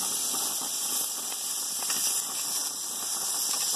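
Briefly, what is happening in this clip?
Steaks sizzling on a gas grill, a steady crackling hiss full of small pops.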